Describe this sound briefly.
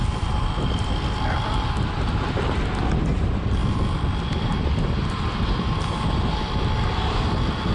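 Wind rushing over the camera microphone on a moving motorcycle, with engine and road-traffic noise beneath it. Vehicle horns sound several times.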